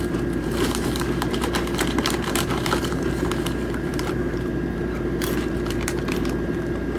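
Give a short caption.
Chewing crunchy Sun Chips, with the chip bag crinkling and many small scattered clicks and crackles over a steady hum.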